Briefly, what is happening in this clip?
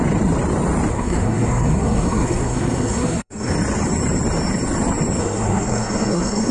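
Moving passenger train heard from an open coach door: loud steady rush of wind and rolling wheels on the rails.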